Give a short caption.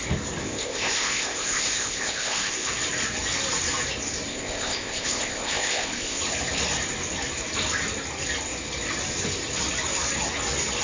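Water running from a handheld shower sprayer into a bathtub, splashing as a dog is washed.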